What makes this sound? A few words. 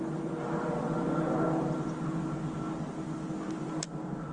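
motor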